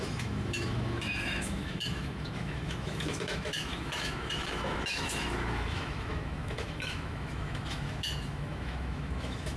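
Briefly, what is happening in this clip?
Metal spoons clinking and scraping against ceramic bowls and plates as people eat, in irregular clinks, some ringing briefly.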